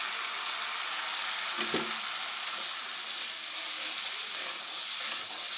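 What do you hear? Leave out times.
Onion and ginger-garlic paste with a freshly added paste frying in hot ghee in a pan, a steady sizzle.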